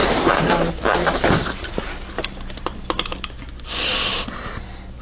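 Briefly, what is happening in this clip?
Chest compressions on a CPR training manikin.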